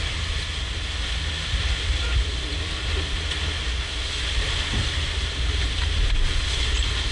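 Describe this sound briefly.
Wind buffeting the microphone over the rushing hiss of a catamaran's foaming wake in rough, wind-whipped sea: a steady low rumble with a hissing wash.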